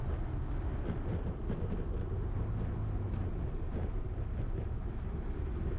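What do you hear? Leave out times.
Steady wind rumble on a GoPro's microphone mixed with bicycle tyre noise on asphalt while riding, with occasional light clicks and rattles from the bike going over bumps.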